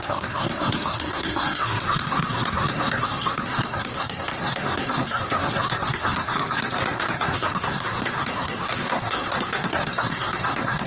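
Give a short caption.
A 50 kg power hammer pounding a red-hot steel hoe blank in rapid, steady blows, with the hammer's motor running under them.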